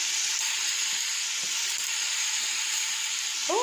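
Sliced onions frying in oil in an aluminium pot, a steady sizzle with a couple of faint clicks.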